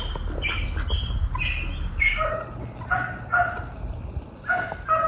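Domestic ducks quacking: a series of about a dozen short calls, higher at first and lower later, with a pause before the last few near the end.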